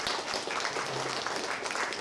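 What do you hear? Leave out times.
Audience applauding: many hands clapping densely and irregularly, the loud sound of a crowd of listeners giving a panel a round of applause.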